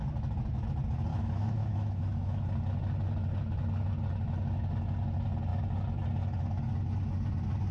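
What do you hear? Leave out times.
Race pickup truck's engine idling steadily at the drag strip's starting line, a low, even engine note.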